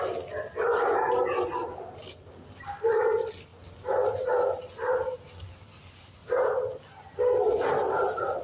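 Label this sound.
dog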